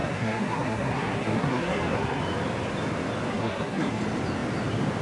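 Steady low rumble of street traffic and idling engines, with a few faint short chirps above it.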